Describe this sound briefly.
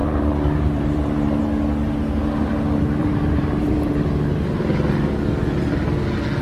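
Helicopter flying overhead.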